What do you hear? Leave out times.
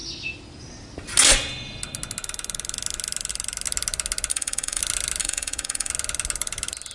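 A few birds chirping.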